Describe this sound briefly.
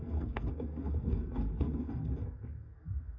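Samsung front-loading washing machine tumbling a wet load during the wash, with water sloshing and wet clothes slapping and splashing over a low drum and motor rumble.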